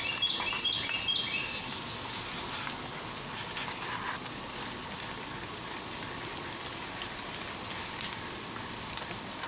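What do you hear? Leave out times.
Steady high-pitched chorus of crickets and other insects.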